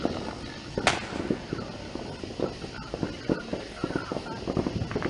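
A firework going off with one sharp bang about half a second in, followed by a run of short, irregular crackles and clicks.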